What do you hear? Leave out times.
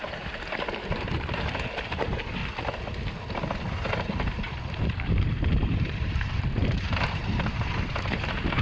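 Mountain bike rolling down a loose, stony dirt trail: tyres crunching over gravel and the frame and parts rattling, with wind rumbling on the microphone.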